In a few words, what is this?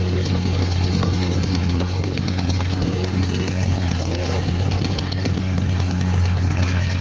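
chainsaw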